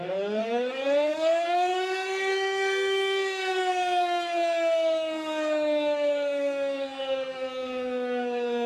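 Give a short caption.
E57 electric motor siren sounding for a routine siren test.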